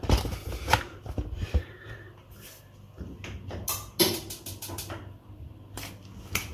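A series of clicks and knocks from handling a gas oven: its control knob being turned, with a tight cluster of clicks about four seconds in, and louder knocks near the end as the oven door is pulled open.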